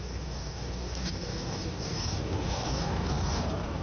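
A road vehicle passing nearby over a steady low rumble, growing louder to a peak about three seconds in and then easing off.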